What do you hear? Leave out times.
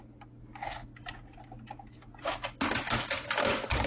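Plastic VHS cassette and case being handled.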